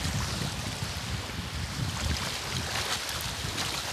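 Wind buffeting the microphone in an irregular low rumble, over the splash and wash of shallow seawater around a person standing in the sea.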